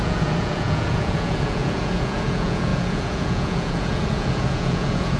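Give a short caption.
Engine of a 10-ton diesel forklift running steadily as it drives carrying a loaded shipping container, a constant low hum with no sudden changes.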